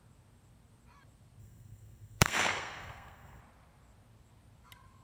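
A single shot from a Heritage .22 revolver firing a CCI .22 shotshell, about two and a half seconds in: a sharp crack that trails off over about a second.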